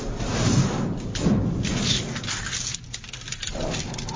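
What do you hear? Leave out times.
Long metal bars being pulled out of a dumpster: repeated clattering and scraping of metal against metal and the dumpster, with rustling of cardboard and trash, and many sharp knocks throughout.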